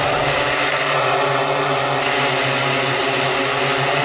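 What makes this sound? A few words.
drone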